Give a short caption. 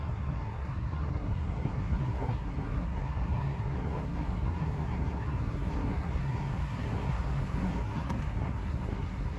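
Steady road, tyre and engine noise inside a car cruising at highway speed, with a low drone for most of it.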